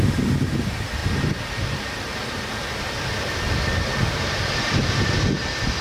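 Airbus A330 jet engines running as the airliner rolls along the runway: a steady noise with a faint high whine over an uneven, gusty low rumble.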